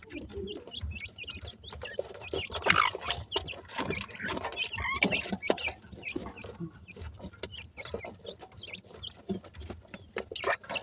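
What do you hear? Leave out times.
Young francolin chicks calling with short chirping notes while they peck in loose soil, amid rapid clicks and crackling from the earth being pecked and crumbled by hand.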